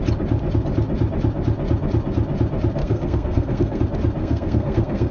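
Fishing boat's engine running steadily with a fast, even chugging beat.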